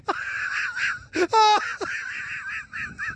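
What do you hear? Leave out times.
People laughing hard.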